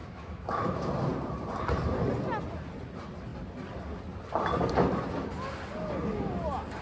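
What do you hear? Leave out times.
Bowling-alley hall sound: the voices of players and spectators talking over a steady low rumble of balls and pins from the lanes.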